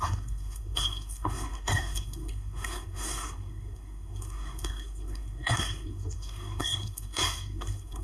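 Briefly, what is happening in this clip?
Metal spoon stirring chicken pieces in a yogurt marinade in a glass bowl, clinking against the glass in irregular sharp clinks, a few much louder than the rest, over a low steady hum.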